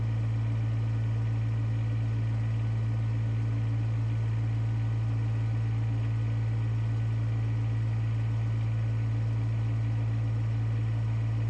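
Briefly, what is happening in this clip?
Kubota BX1850 compact tractor's three-cylinder diesel engine idling steadily.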